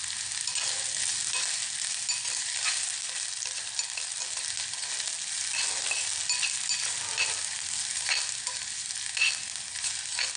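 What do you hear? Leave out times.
Food sizzling as it fries in oil in a pot, with a utensil clicking and scraping against the pot as it is stirred.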